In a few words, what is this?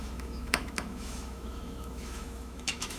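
tweezers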